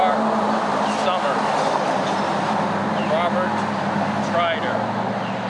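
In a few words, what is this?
man's voice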